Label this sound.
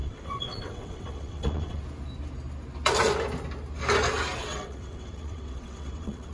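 oven door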